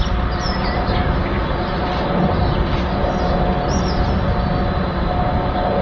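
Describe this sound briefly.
Stadler Class 755 bi-mode train's diesel power pack running with a steady low rumble.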